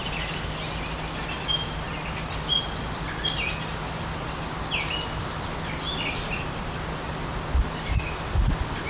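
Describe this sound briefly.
River water flowing steadily, with songbirds chirping and calling throughout.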